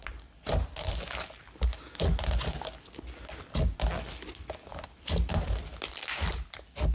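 Thick, glossy ultra-thick slime being poked and squeezed by fingers, giving a string of irregular sharp pops between soft squishing.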